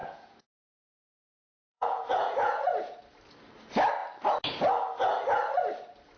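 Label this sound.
dog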